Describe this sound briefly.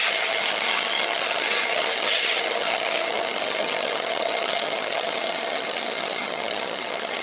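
Freight train with two diesel locomotives approaching and passing close by, the engine sound growing louder until the locomotives pass.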